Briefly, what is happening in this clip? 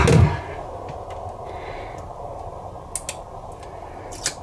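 Sharp clicks and taps of magnet discs and hands against the window glass as a magnetic sun shade is fitted.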